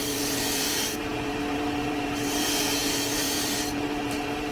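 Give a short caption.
Electric grinder running steadily while steel is ground on it in repeated passes.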